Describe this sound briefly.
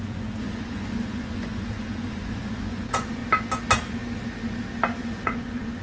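Kitchen work sounds: occasional light clinks and taps of dishes and utensils over a steady low hum.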